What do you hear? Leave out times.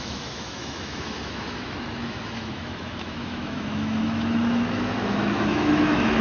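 Steady road traffic, cars and vans passing.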